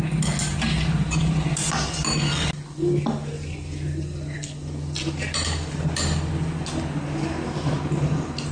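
Metal spoon and chopsticks clinking and scraping against ceramic bowls and a plate while eating, several sharp clicks scattered through, over a steady low hum.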